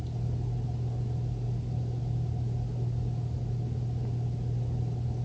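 A steady low background hum, even throughout, with no other distinct sound.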